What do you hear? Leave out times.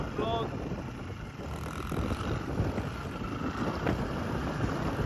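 Trail motorbike engine running while riding, with heavy wind rumble on the microphone.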